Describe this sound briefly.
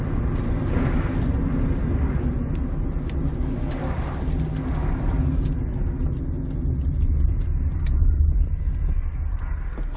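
Steady engine and road noise of a car being driven, with a few faint clicks and knocks.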